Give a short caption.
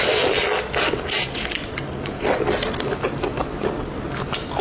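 Close-miked eating of marinated prawns: prawn shells cracking and crackling as they are peeled by hand, with wet chewing and sucking on the prawn meat.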